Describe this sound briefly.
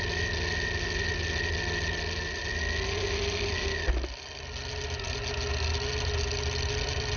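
Supercharged V8 engine of a mini unlimited pulling tractor running at idle through open headers, loud and steady.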